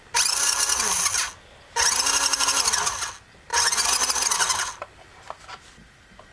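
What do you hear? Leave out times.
Small electric motor and gear drive of a toy RC truck whining as its wheels spin freely with the truck upside down.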